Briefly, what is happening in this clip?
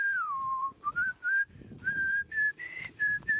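A person whistling a tune: clear single notes and slides that start with an upward swoop, over footsteps rustling through dry fallen leaves.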